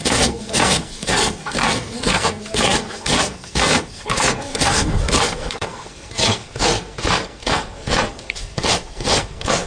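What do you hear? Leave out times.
Half a coconut scraped back and forth against the serrated metal blade of a wooden bench coconut grater, shredding the white flesh.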